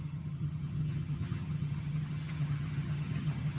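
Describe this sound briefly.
A steady low rumble of background noise, with no distinct events.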